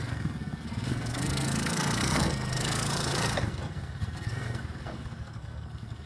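Small ATV engine running under throttle, rising in level as the quad climbs aluminium loading ramps into a pickup bed, then easing back to a quieter run once it is aboard. A couple of short knocks come near the end.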